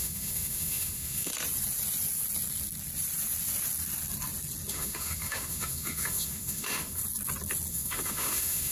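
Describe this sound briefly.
Dissecting scissors and forceps being handled over a plastic dissecting board.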